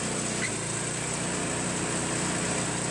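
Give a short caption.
Craftsman 524 snowblower's 5 hp Tecumseh single-cylinder engine running steadily.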